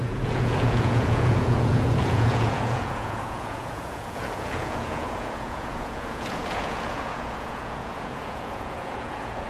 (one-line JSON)
{"description": "broken glass in railway tunnel", "latitude": "53.56", "longitude": "9.96", "altitude": "14", "timezone": "Europe/Berlin"}